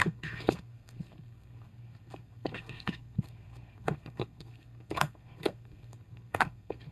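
Slime being squeezed and kneaded by hand, squishing with irregular sharp pops and clicks.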